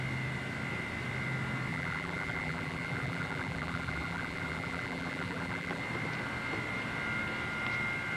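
Steady rushing noise and low hum of a car's cabin while driving slowly, with a constant high whine over it; it stops abruptly near the end.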